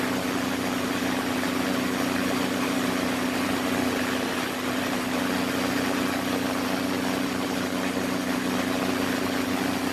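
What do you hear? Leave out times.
Quicksilver ultralight's engine running steadily in flight, a constant low hum with a steady pitch, heard from the open seat over rushing air.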